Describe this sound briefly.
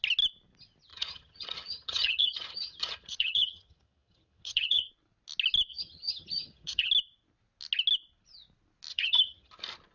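Ashy tailorbird (prenjak merah) calling in agitated fighting mode.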